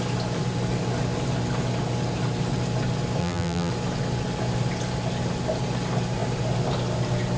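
Reef aquarium's water circulation: a steady sound of running, trickling water over a constant low pump hum.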